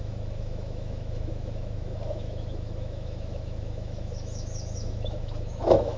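A hooked catfish splashes at the surface about six seconds in as it is hand-lined to the boat, over a steady low outdoor rumble. A bird chirps a few times just before the splash.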